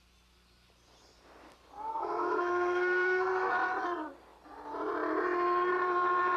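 Dubbed-in calls of a stop-motion duck-billed dinosaur (hadrosaur): two long calls of steady pitch, the first starting about two seconds in and the second following right after it, each dropping slightly as it ends.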